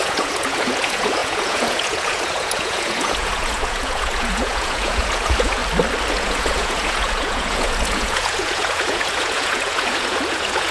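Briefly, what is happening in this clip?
Steady rush of a flowing river.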